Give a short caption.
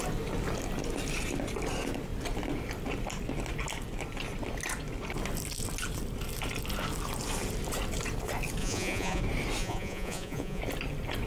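Close-miked crunching and chewing of crispy fried chicken, with many irregular sharp crunches as two people bite into the pieces and chew.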